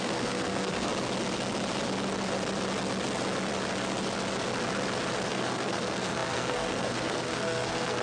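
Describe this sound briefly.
Štore 404 Super tractor's diesel engine running steadily under way, heard from inside the cab.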